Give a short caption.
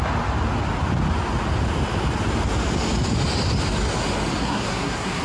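Outdoor city ambience: a steady wash of traffic noise, with wind buffeting the microphone in uneven low gusts.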